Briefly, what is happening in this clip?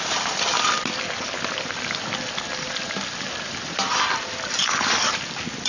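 Metal ladle stirring fish and bitter gourd curry simmering in an aluminium kadai.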